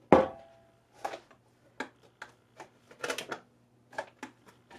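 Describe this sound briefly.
Clinks, taps and rustles of small pots and a watering container being handled while herb cuttings are watered.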